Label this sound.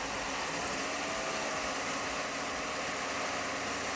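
car engine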